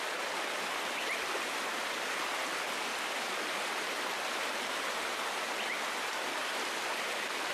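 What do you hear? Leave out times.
Steady rushing of a forest stream.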